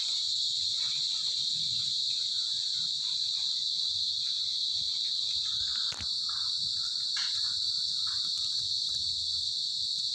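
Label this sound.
insects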